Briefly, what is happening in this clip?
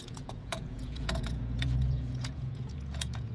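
Irregular sharp metallic clicks and clinks of hand tools on pipe fittings while a small electric booster pump is disconnected from plastic water pipe, with stretches of low rumble.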